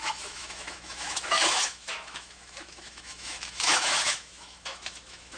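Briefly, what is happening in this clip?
Irregular crumpling and rustling with occasional clunks as a cast-iron wood stove is loaded by hand through its open top, about ten short bursts spread unevenly, over a low steady hum.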